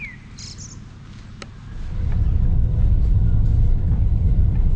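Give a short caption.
Birds chirping in short sweeping calls over a low steady hum.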